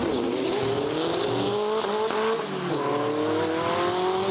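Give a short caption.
Highly tuned Nissan Skyline R34 GT-R straight-six pulling away under power.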